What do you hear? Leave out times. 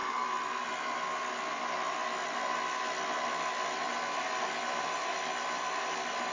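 KitchenAid stand mixer running at a steady speed, its motor whining evenly as the beater works thin chocolate cake batter in the steel bowl.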